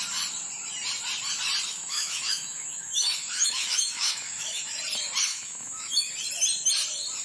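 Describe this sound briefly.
Parrots chirping and calling in quick, repeated short notes.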